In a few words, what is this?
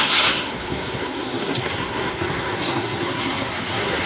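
scooter engine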